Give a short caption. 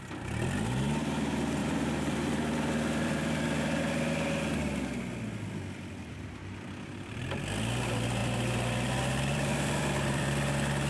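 Kubota L5018 tractor's diesel engine running steadily under load while it drives a rotary tiller through the mud.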